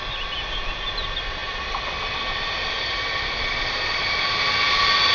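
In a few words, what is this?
train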